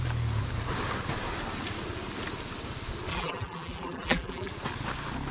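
Dirt bike engine dropped back to a low, rough tick-over, mixed with wind rumble on the microphone. There are a couple of sharp clicks, one about four seconds in and one near the end.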